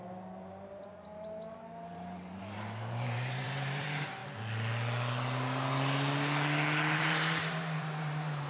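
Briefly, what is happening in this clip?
VW Golf II race car's engine accelerating hard as the car approaches, its pitch climbing.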